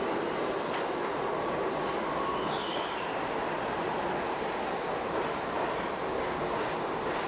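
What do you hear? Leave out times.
New York City subway train pulling into an underground station and running along the platform, with the steady, loud noise of its wheels on the track.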